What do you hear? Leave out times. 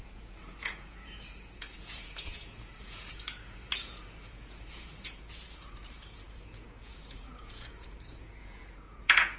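Scattered sharp clinks and knocks of a steel bowl, a steel spoon and glass dishes being handled while garnish is sprinkled over rice.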